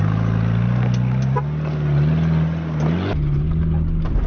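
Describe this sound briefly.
Land Rover Discovery 300Tdi four-cylinder turbodiesel engine revving up and down under load in first gear as it crawls up a steep rocky climb. It is heard from inside the cab.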